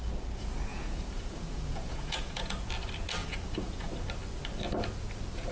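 Small clicks and taps of the Kodak Brownie Bull's-Eye camera's magnifying viewfinder being fitted back into its plastic body. The clicks are scattered and irregular, starting about two seconds in, with the loudest about three seconds in, over a low steady hum.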